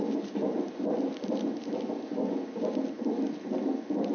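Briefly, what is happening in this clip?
Fetal heartbeat played through the Doppler speaker of a GE Corometrics fetal monitor.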